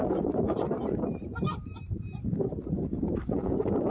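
Chickens squawking angrily. The sound is loudest at the start, eases off about halfway through, and picks up again near the end.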